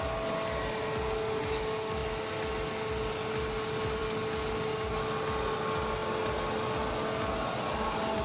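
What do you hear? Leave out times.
Airman screw air compressor running loaded.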